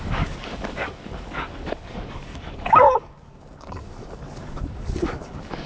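Footsteps rustling through dry grass, with a hunting hound giving one short, loud yelp about three seconds in.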